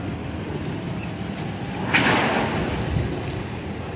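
Steady road-traffic rumble, with a sudden loud hiss about two seconds in that fades over about a second.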